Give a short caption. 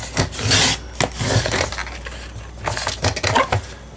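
Paper sliding and scraping on a sliding paper trimmer as a sheet of card is moved and cut by running the blade carriage along its rail.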